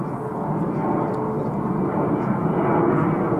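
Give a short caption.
Jet noise from a Boeing 737-800's twin CFM56-7B turbofan engines as the airliner climbs out after takeoff: a steady, rough rushing sound, mostly low and mid in pitch, holding an even level.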